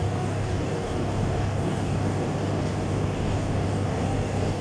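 A steady machine hum with an even hiss over it, holding at one level without change.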